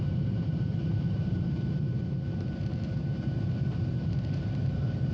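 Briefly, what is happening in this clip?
Boeing 737-700's CFM56 jet engines at takeoff thrust, heard from inside the cabin as the airliner lifts off and climbs: loud, deep, steady engine and airflow noise with a thin steady whine on top.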